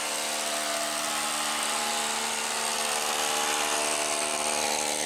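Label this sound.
power drill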